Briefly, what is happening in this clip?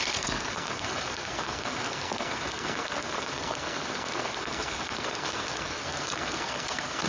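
Abaca leaf sheath being stripped by hand: several brief tearing swishes as long fibre strips are peeled away.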